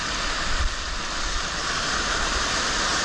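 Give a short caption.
Rushing river water, a loud, steady noise.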